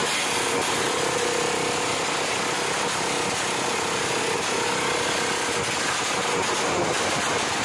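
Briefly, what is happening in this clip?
Modified racing motorcycle engine run hard and loud.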